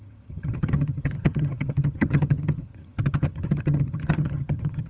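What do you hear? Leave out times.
Fast typing on a computer keyboard.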